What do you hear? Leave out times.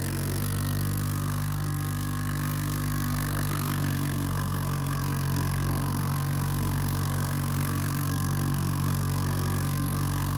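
Dune buggy engine running steadily while the buggy is driven, a constant drone whose pitch barely changes.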